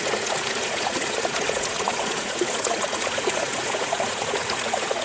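Running water trickling and burbling steadily, as in a small stream, fading out just before the end.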